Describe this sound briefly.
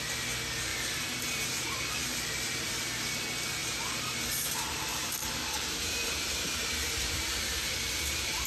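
Steady whirring of K'NEX toy roller coaster motors and plastic lift chains running, with a few light clicks.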